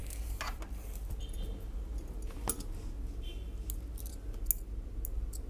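Small plastic beads clicking lightly as one is picked out and slipped onto a metal crochet hook: a handful of short, sharp clicks about a second apart.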